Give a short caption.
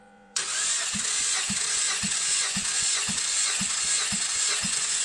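Mitsubishi 6B31 3.0-litre V6 being cranked over for a compression test on cylinder one.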